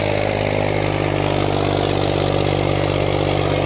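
Farmtrac 60's three-cylinder diesel engine running hard and steady under heavy load, dragging two harrows through the soil.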